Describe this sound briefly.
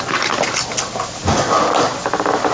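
Plastic toy packaging being handled and pried at: scattered sharp clicks and crinkling.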